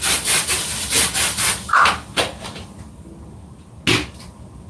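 Seasoning shaken over potatoes in an air fryer basket: a quick run of about nine rasping shakes, roughly five a second, then a single sharp clank. Two shorter knocks come near the end.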